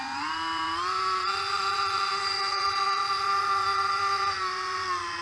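Dremel 800 10.8 V cordless rotary tool's motor running with a high whine. The pitch steps up several times in the first second and a half as the speed is raised, holds steady, then steps down near the end. This is the speed control working through its settings after the potentiometer switch repair.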